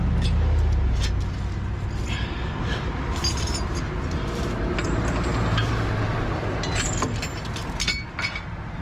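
Metal chain clinking and rattling in a run of short, irregular clinks as it is handled and hooked around the truck's front axle, over a steady low rumble.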